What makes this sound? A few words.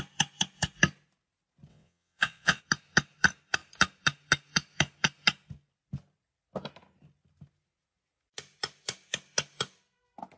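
hammer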